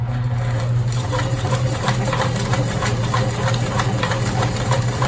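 Sears Kenmore 158.14300 sewing machine running at a steady slow speed, sewing a zigzag stitch. Its motor hums and the needle ticks regularly, about three to four times a second.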